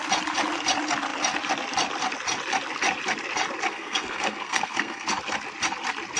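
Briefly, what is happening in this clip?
Hand pump being worked by its handle, water gushing from its spout and splashing onto the ground in a steady stream with rapid, regular pulses.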